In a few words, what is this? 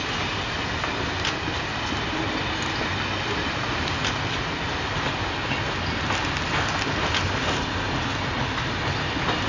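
freight train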